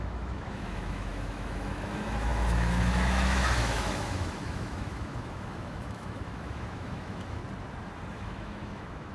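A motor vehicle passing by: its engine hum and road noise swell to a peak about three and a half seconds in, then fade back into a steady low traffic rumble.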